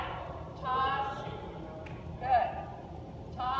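Short bursts of a person's voice, with one faint tap about halfway through.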